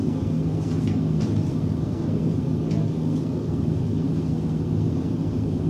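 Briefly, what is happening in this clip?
Classroom room tone: a steady low hum, with a few scattered light clicks and taps.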